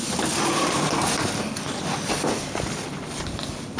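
Scraping and knocking as a metal door is pushed open against drifted snow. The scraping is loudest about a second in, with a single sharp knock a little later.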